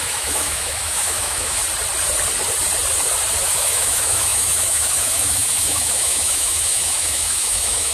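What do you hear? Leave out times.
Shallow rain-fed stream flowing over rocks and fallen logs in a gully: a steady rushing trickle of water, with a steady high-pitched whine above it.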